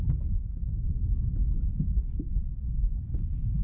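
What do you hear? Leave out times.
Wind buffeting the microphone: an unsteady low rumble, with a few faint clicks.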